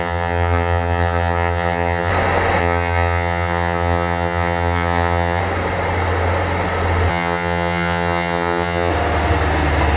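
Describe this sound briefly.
Diesel engine of a light dump truck running steadily, growing louder as the truck draws near and passes close by.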